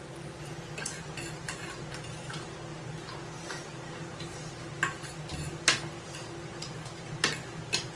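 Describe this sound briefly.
A plastic serving spoon scraping and clicking against a platter as noodles are scooped.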